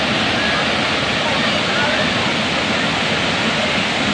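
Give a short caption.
Steady rush of a waterfall pouring over rock ledges into shallow water, with faint voices of people in the water.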